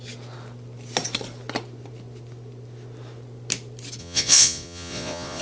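Powder-coated metal frame pieces of a Zinus metal smart box spring clicking and knocking against each other as they are fitted together by hand, with one loud sharp snap about four seconds in as a piece clicks into place.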